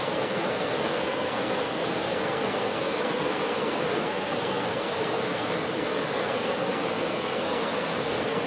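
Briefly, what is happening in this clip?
River water rushing steadily, an even, unbroken rush with no change in level.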